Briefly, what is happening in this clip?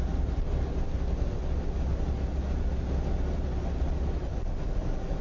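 Semi truck's diesel engine running steadily at highway speed, heard inside the cab as a loud low drone mixed with road noise.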